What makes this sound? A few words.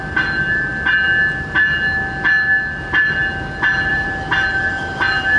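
locomotive bell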